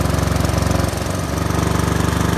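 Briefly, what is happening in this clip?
Briggs & Stratton 24 hp Intek V-twin engine on a zero-turn mower running steadily as the mower drives.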